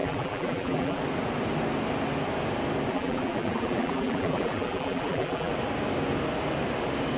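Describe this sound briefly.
Steady industrial machinery noise: a constant rushing hiss over a hum of several low tones, with no change in level.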